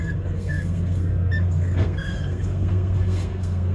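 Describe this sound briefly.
A motor hums steadily and low, with short, high squeaks coming at irregular moments.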